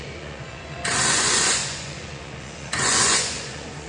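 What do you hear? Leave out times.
Electric arc welder laying a run of short tack welds on a sheet-steel box.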